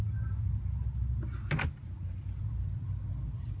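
Glovebox lid of a car being shut with a single sharp knock about two seconds in, over a steady low hum inside the cabin.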